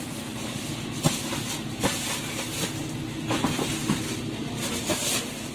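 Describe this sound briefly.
Thin plastic carrier bags rustling and crinkling in several short bursts as bagged boxed meals are handled and set down in a vehicle's cargo bed, over a steady low hum.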